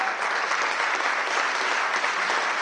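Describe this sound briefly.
Audience applauding in a concert hall.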